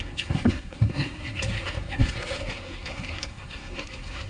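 Close-up chewing and mouth sounds of someone eating a chicken wing, with a few short sharp clicks, over a low steady hum inside a car.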